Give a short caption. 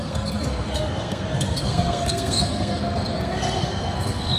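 Basketball being dribbled and sneakers squeaking on a hardwood gym court during play, with voices, in a large echoing hall.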